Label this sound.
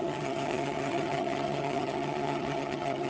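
furnace burner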